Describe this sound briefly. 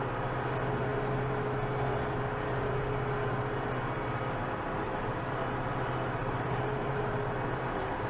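Kubota M7060 tractor's four-cylinder diesel engine running at a steady drone, heard from inside the cab as the tractor drives across the field.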